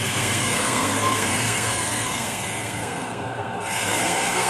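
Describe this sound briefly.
Electric hand drill boring out an aluminium rivet in a mixer-grinder motor's aluminium end bracket. The drill runs steadily.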